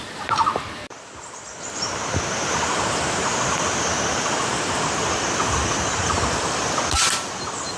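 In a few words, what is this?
air rifle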